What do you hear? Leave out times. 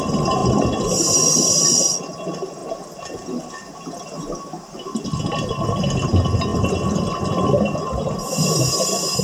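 Scuba diver breathing through a regulator underwater: faint rushes of bubbling exhalation, each ending in a short high hiss, about two breaths.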